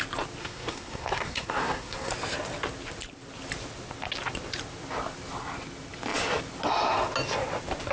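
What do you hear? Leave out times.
Close-miked eating of Korean sausage stew and rice: irregular chewing and mouth smacks, with short clicks of a metal spoon and chopsticks against the bowls.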